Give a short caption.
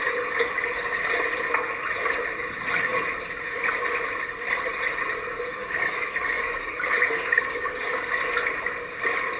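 Pool water lapping and gurgling against a camera sitting at the waterline, a steady fluctuating wash with many small ticks and splashes throughout.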